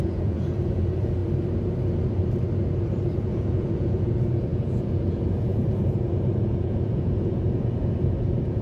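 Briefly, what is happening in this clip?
Steady road and engine rumble inside a car's cabin at highway speed.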